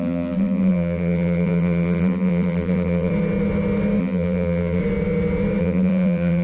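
FPV quadcopter's motors and propellers humming at a steady, low throttle, cutting off suddenly near the end as it touches down and the motors stop.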